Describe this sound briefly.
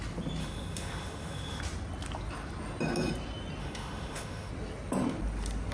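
Kitchenware clinking while a soup is cooked.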